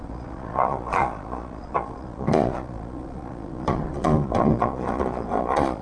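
Locking-plier clamps being handled and snapped tight on a sheet-metal patch panel: a series of sharp metal clicks and clanks, with a quicker run of them in the second half.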